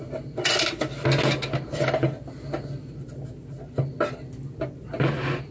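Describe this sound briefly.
The black sheet-metal case of a solder and hot air rework station being handled and turned over: scattered clicks, knocks and scrapes of metal on the bench.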